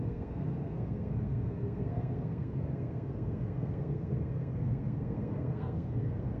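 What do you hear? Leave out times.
Washington Metro railcar running on the rails, heard from inside the car: a steady low rumble of wheels and car body.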